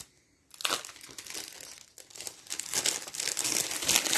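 Clear plastic packaging crinkling and rustling as it is handled, starting about half a second in and going on with many small crackles.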